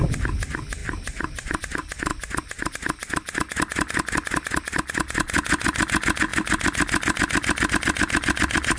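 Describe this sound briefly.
3D-printed V-twin compressed-air engine running.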